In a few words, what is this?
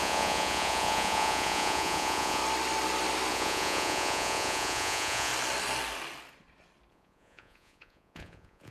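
jigsaw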